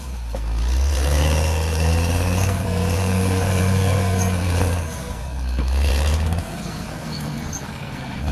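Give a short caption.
CAT D6R XL crawler bulldozer's diesel engine working under load, its note rising and falling over and over as the machine pushes into brush and small trees.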